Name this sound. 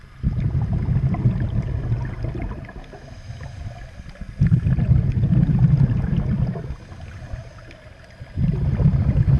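scuba bubbles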